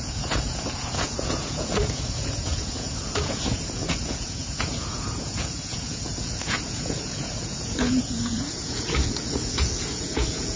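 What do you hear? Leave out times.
Scattered soft taps and rustles in dry leaf litter and ash-covered soil, from bamboo poles poked into the ground and feet treading on dry leaves during hand-sowing of upland rice. Under them runs a steady high chirring of insects.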